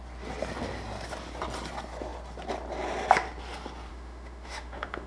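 A small white cardboard box being opened by hand: cardboard flaps rustling and scraping against each other and a paper card inside, with one sharp click a little over three seconds in.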